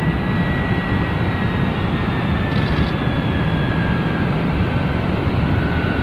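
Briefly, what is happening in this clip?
B-52H Stratofortress bombers' TF33 turbofan jet engines at takeoff power during climb-out: a steady deep jet noise with a faint high whine that slowly falls in pitch.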